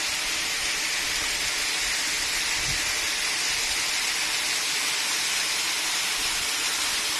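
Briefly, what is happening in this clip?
Steady rush of a waterfall and a mountain stream cascading over rocks: an unbroken hiss of falling, splashing water.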